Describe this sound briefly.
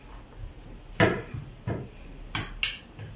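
A metal spoon clinking several times against a glass bowl while scooping minced-meat filling, with softer handling knocks between the sharp clinks.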